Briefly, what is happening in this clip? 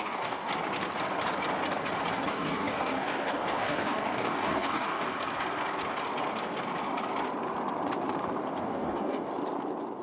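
American-outline 7¼-inch gauge live steam locomotive running, a steady noise of steam exhaust and wheels on the rails.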